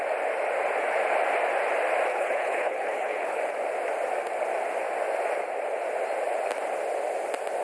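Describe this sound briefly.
Steady rushing wind noise that swells and eases slowly.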